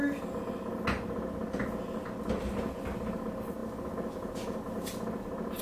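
A steady machine hum, with a few short clicks and taps of jars and seasoning containers being handled on a kitchen counter.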